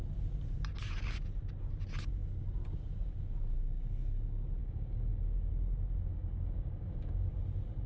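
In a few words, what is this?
car engine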